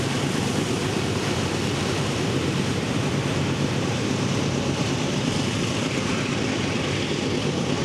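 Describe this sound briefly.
Union Pacific diesel-hauled freight train passing close by: the locomotives' engines run with a steady low drone over the noise of the cars' wheels rolling on the rails.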